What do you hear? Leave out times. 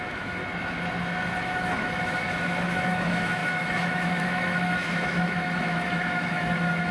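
Long electric-hauled freight train passing close by.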